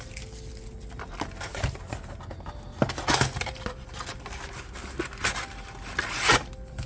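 A cardboard trading-card blaster box being opened and its foil-wrapped card packs tipped out. Irregular scraping, tapping and crinkling, with the sharpest rustle near the end as the packs slide out.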